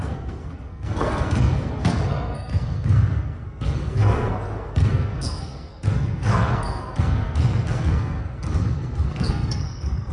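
Basketballs bouncing on a hardwood gym floor, a steady run of separate thuds that echo in the gym, with a few short high squeaks near the start and near the end.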